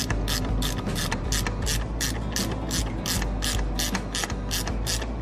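Ratcheting 13 mm wrench clicking in quick, even strokes, about five clicks a second, as it turns a bolt holding the clutch hydraulics to the transmission bell housing.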